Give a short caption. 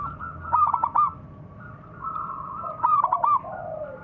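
Zebra dove (perkutut) cooing.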